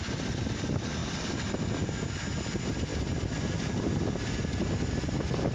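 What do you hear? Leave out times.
Loud wind buffeting on the microphone and tyre noise from an electric bicycle riding fast under throttle, with a faint steady whine from its 36 V 300 W electric motor running on 48 V.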